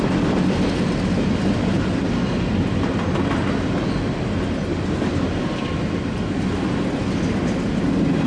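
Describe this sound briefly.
Long freight train of garbage-container cars rolling steadily past at close range, a continuous rumble of wheels on rail. It sounds empty, which the filmer takes to mean the container cars are running back empty.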